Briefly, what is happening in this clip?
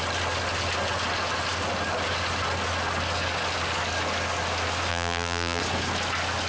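Gold-mining trommel running: a loud, steady mechanical din from its drive and the big steel drum turning on its ring gear, with a constant low hum underneath.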